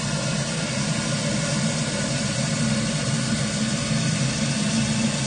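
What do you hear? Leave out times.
Concealed Geberit cistern refilling through a newly fitted fill valve: water running in with a steady hiss and a low hum, growing gradually louder.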